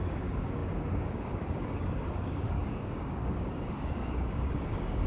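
Steady outdoor traffic noise, a continuous low rumble of road vehicles at a city intersection, broken off by an abrupt cut near the end.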